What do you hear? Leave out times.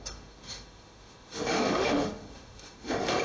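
A wire whisk scraping rapidly around a cast iron skillet in three bursts, whisking a butter-and-flour roux into the sauce to thicken it.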